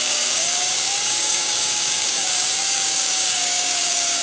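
Right-angle die grinder with a sanding disc running against the edge of a thin sheet-metal washer spinning in a lathe. A steady high hiss with a whine that wavers slightly in pitch as the disc is pressed against the work.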